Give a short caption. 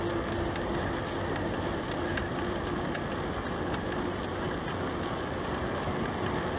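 Mountain bike rolling along a track: tyre noise and wind on the microphone with many small rattling clicks, and a steady hum that drifts a little in pitch.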